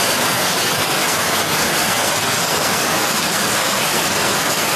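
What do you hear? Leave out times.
Heavy rain falling steadily, an even hiss with no single drops or rhythm standing out.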